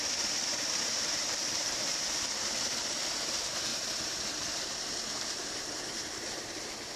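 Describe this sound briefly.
Water of an intermittent Mediterranean stream pouring over a small rock waterfall and splashing into a pool below, with a steady rushing noise.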